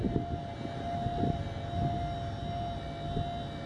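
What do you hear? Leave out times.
Steady outdoor rumble.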